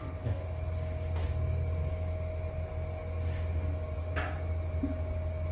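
Passenger lift car descending: a steady low hum and a thin steady whine from the lift machinery, with a couple of light knocks in the car.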